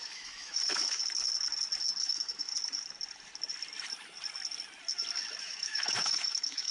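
A hooked young bream splashing at the surface as it is reeled in, with two sharp splashes, the first about half a second in and the second near the end, over a steady high chirring in the background.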